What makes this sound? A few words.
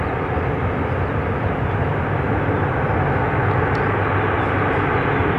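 aircraft engine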